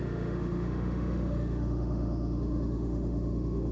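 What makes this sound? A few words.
car engine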